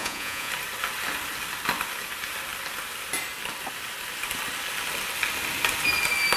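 Mackerel fillets sizzling on the aluminium cooking plate of a Velox high-speed contact grill with the lid down: a steady frying hiss with a few faint ticks. Near the end the grill's timer starts a steady high beep as the 90-second cook finishes.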